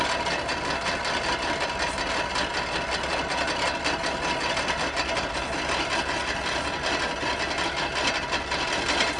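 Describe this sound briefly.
Vintage stationary engine running steadily and belt-driving a small wooden threshing machine, with the drum working as sheaves are fed into it by hand.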